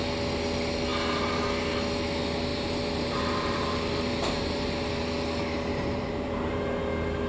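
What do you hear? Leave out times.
CNC router running as it machines a board: a steady machine drone with a constant whine.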